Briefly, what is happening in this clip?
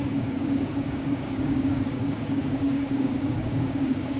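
Steady drone of a ship's running engine-room machinery, a constant low hum with a mechanical haze over it, and a few faint small clicks from the pump parts being handled.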